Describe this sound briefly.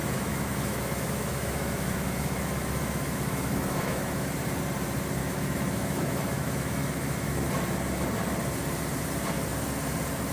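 Tractor engine and Kuhn Primor 3560 straw chopper running steadily as the machine blows chopped straw bedding.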